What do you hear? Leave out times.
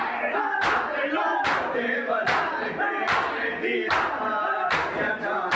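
A crowd of mourners doing matam.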